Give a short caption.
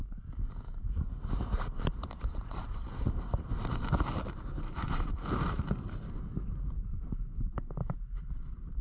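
Wind buffeting the microphone of a skier on the move.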